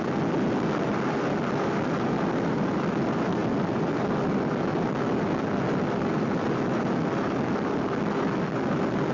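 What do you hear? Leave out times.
A motorcycle cruising at a steady speed on the open road, its engine a faint even hum under a constant rush of wind over the rider's-eye microphone.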